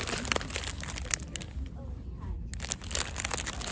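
Plastic-wrapped packs of paper straws crinkling and rustling in short crackles as a hand flips through them on a hanging store display.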